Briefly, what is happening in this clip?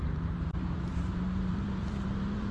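Motor vehicle engine droning past over a low rumble.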